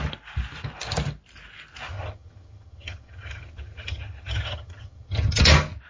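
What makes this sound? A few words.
tape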